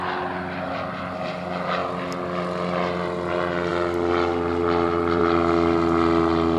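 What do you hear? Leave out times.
Light single-engine, low-wing piston propeller plane climbing out after takeoff and flying past.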